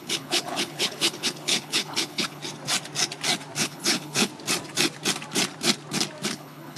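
A scaler scrapes the scales off a Neptune grouper in quick, regular strokes, about four or five a second. The strokes stop briefly about six and a half seconds in, then start again.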